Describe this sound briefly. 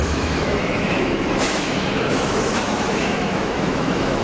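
New York City Subway 6 train running through the station on the curved local track without stopping. Its wheels squeal in thin, high, on-and-off whines over a steady rumble of the cars.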